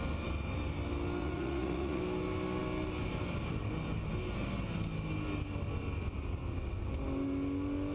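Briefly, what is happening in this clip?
Porsche 997 GT3 RS Mk2's naturally aspirated flat-six heard from inside the cabin, revving up through the gears with sharp drops in pitch at each upshift.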